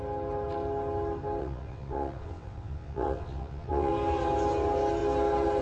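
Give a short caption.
Lead locomotive CSX 5202's horn sounding as the train approaches a grade crossing.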